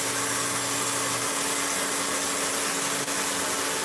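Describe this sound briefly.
Pieces of armadillo meat sizzling in a frying pan as they brown, with a steady hum underneath.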